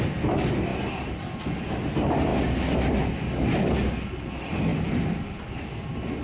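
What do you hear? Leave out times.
Earthquake simulator playing out a projected magnitude 8.4 Nankai megaquake.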